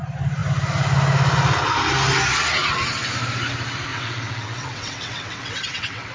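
A WDP-4D diesel-electric locomotive (EMD two-stroke V16) passes at speed. Its low engine throb peaks a second or two in and drops in pitch as it goes by, with a rush of air. Then the passenger coaches roll past, their wheels clicking over rail joints.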